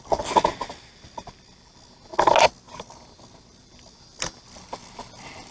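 Fishing rod and reel being cast: light metallic clicks and rattles, then a short loud noise about two and a half seconds in and a single sharp click near the end.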